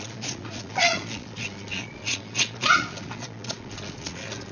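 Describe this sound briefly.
A knife scraping the scales off a freshly killed tilapia on a concrete sink.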